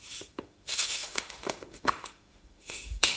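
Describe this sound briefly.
Intermittent rustles, crackles and clicks of small plastic cups and containers being handled.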